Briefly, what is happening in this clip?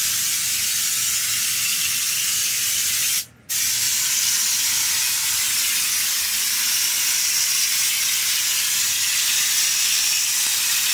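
Compressed-air Raptor bed-liner spray gun hissing steadily as it sprays liner.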